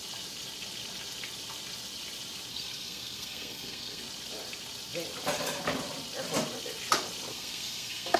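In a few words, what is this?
frying pan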